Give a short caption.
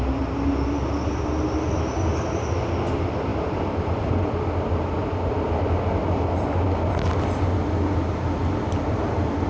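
Hong Kong MTR M-Train heard from inside the passenger car: steady rumble and running noise of the train on the track.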